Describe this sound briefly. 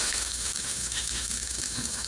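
Pop Rocks popping candy crackling in the mouth: faint, scattered tiny snaps and pops as the candy's trapped carbon dioxide bursts out while it dissolves.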